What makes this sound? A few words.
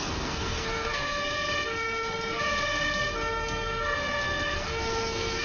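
siren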